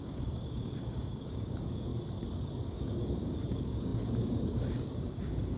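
Wind buffeting a phone's microphone as a rough, fluttering low rumble, with a steady high hiss above it.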